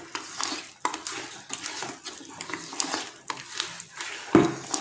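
A hand kneading thick teff batter in a plastic bowl: irregular wet squelches and slaps, with one louder thump about four seconds in.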